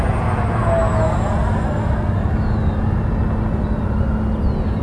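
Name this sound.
model jet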